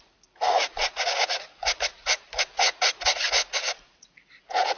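Pen writing on paper: a quick run of short strokes, several a second, from about half a second in to about four seconds, then one more stroke near the end.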